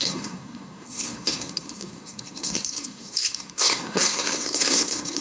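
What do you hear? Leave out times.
Plastic crinkling and crackling as the lid and wrapping of a clear plastic LEGO cup full of bricks are worked open by hand.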